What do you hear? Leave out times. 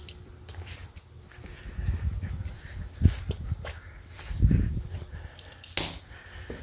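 Footsteps of someone walking through grass and onto a gravel floor, over a low rumble on the microphone.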